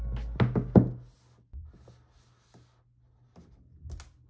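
Shrink-wrapped cardboard phone box set down on a table with two knocks, hands rubbing over its plastic wrap, then sharp crackles near the end as the wrap's tear strip is pulled.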